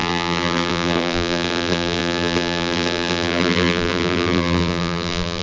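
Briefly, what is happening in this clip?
Diesel engine of a heavily loaded Mitsubishi Fuso dump truck revving hard under load while climbing a slippery mud slope. The engine speed rises in short surges.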